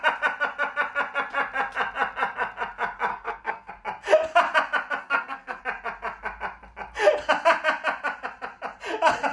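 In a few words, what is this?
laughter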